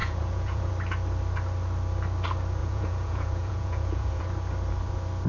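Mouth clicks and smacks of chewing mouthfuls of braised pork trotter, scattered and irregular, over a steady low electrical hum. A brief louder sound near the end.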